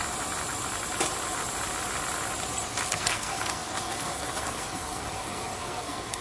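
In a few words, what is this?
aerosol can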